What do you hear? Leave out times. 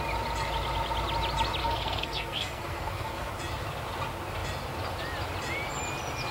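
Diesel locomotive engine running steadily at a distance, a low hum.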